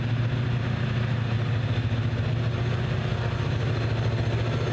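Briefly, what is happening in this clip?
Freight cars rolling past on the rails.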